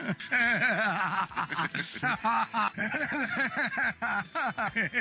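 A man laughing hard in one long unbroken cackle: quick rhythmic 'ha' pulses, about five a second, rising at times into higher-pitched squeals.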